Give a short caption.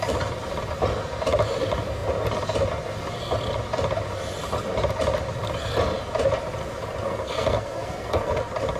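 Gym cardio machine running under a steady workout.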